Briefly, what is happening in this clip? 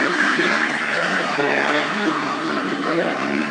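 Motocross dirt bike engines running hard around the track, several bikes revving and easing off in turn, with a voice mixed in throughout.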